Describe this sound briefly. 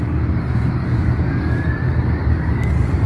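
Distant jet airliner engine noise at an airport: a steady low rumble.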